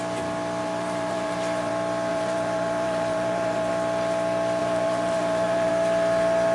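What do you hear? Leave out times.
Air blower supplying a fine bubble diffuser, running steadily with a constant multi-tone hum.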